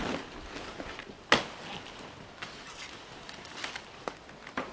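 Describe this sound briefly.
Large fresh banana leaves rustling and crackling as they are pulled and handled, with irregular sharp snaps.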